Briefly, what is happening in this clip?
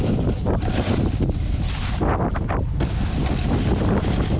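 Wind buffeting the microphone of a camera carried by a snowboarder riding downhill: a loud, gusting low rumble, mixed with the hiss and scrape of the snowboard sliding and turning on snow.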